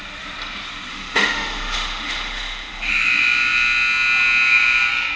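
The sharp crack of puck and sticks on the ice about a second in, followed by a few lighter clicks. Then a long, shrill referee's whistle blast of about two seconds that stops play.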